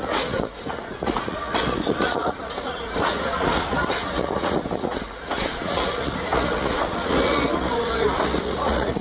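Footsteps on a leaf-littered forest trail: irregular crunching knocks at about walking pace, with rustling handling noise from a handheld camera.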